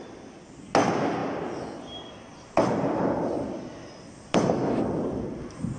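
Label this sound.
mallet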